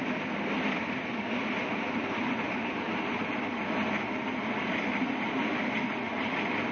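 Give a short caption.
Micro-trenching saw cutting a narrow slot in a concrete road, its water-cooled blade grinding steadily through the concrete together with the machine's engine.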